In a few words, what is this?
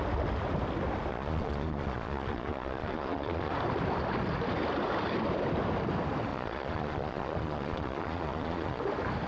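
waves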